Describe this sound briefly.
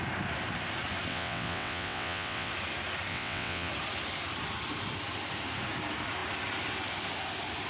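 Tractor-driven thresher (a ragi threshing machine) running steadily as it threshes horse gram plants.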